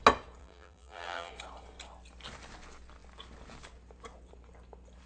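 Hands tearing apart a whole rotisserie chicken: one sharp crack about a third of a second in, then soft tearing and many small wet clicks as the meat and skin come apart.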